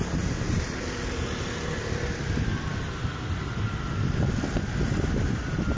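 A motor vehicle passing, with a faint whine that slowly falls in pitch over several seconds. Wind buffets the microphone, strongest in the second half.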